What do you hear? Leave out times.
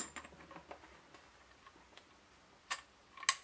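Metal clicks and knocks of an ER collet nut and collet chuck being handled, the nut turned by hand to tighten it lightly.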